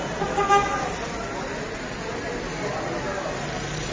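A car horn gives one short toot about half a second in, over steady crowd chatter and traffic.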